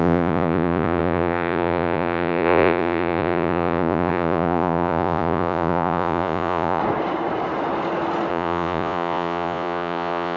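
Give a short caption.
Jet airliner engines heard from the airport side.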